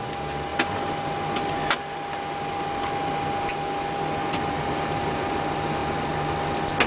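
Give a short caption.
Steady hum and hiss of a Boeing 737-400 flight deck with a constant high tone running through it, broken by a few sharp clicks.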